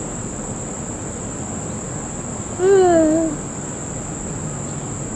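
Steady, high-pitched chirring of insects outdoors. About halfway through, a brief voice-like hum of under a second rises and then falls in pitch.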